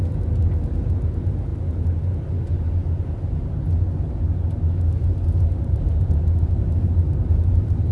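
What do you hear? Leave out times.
Steady low rumble of road and engine noise inside a moving car in city traffic.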